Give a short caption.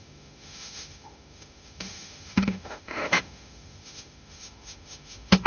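Gloved hands handling plastic-backed nylon drill scrubber brushes on a table.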